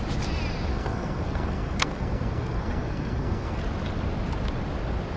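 Steady wind rumble on the microphone over the hiss of running river water, with a single sharp click about two seconds in.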